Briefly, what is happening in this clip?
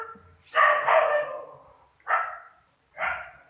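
A dog barking repeatedly, about eight short barks at irregular intervals.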